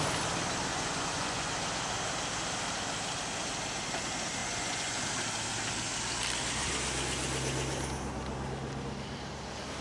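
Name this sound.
steam locomotive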